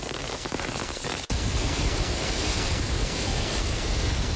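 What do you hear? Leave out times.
Heavy rain falling steadily on a paved path and lawn, a dense even hiss of drops.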